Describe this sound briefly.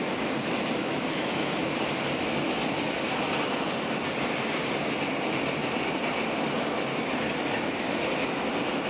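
R160A-1 subway car running along elevated track, heard from inside the car: a steady rumble of wheels on rail.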